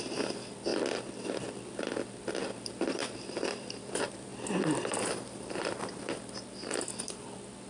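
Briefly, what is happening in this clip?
Close-up biting and chewing of hard baked cornstarch chunks: irregular, sharp crunches and crackles, with gaps between bites.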